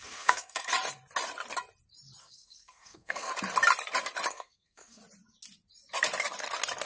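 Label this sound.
slate pencils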